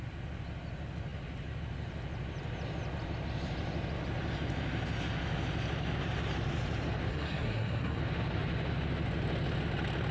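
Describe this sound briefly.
British Rail Class 37 diesel locomotive working a freight train, its engine growing louder as it approaches and passes.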